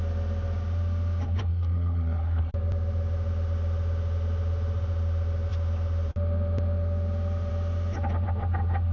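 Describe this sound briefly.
Excavator's diesel engine running steadily, a strong low drone with a steady higher tone above it, picked up through a camera mounted on the bucket.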